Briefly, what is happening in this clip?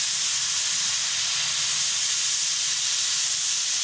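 Dubs crane tank steam locomotive's safety valves blowing off: a loud, steady hiss of escaping steam, the sign of the boiler at full working pressure.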